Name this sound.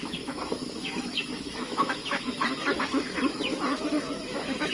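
ducks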